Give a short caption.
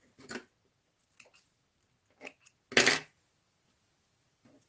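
Domestic electric sewing machine stitching a patchwork seam in five stop-and-start bursts.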